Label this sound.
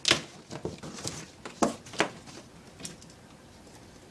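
cardboard box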